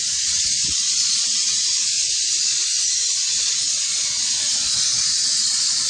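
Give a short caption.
A steady, loud high hiss.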